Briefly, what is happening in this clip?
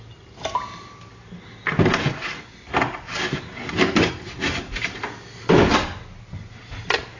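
Kitchen handling around a glass blender jar.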